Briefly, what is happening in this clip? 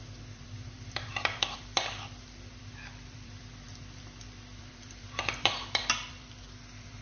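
Besan batter dumplings (bhallas) deep-frying in hot oil with a steady sizzle.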